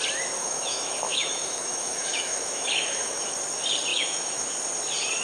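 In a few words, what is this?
insects and birds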